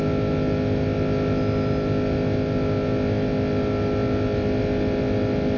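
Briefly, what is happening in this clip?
Airbus A330-300 with Rolls-Royce Trent 700 engines, heard from inside the aircraft in flight: a loud, steady drone of jet engines and rushing air, with several constant tones under it.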